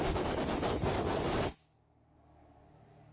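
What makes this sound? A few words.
air blow gun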